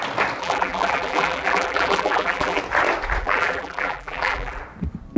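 Congregation applauding in a church hall, many hands clapping together and then dying away near the end. A single knock is heard just before the end.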